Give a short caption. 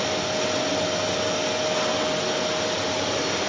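Steady whirring rush of an electric fan.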